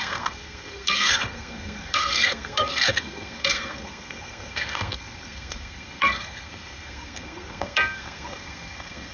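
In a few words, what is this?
spoon stirring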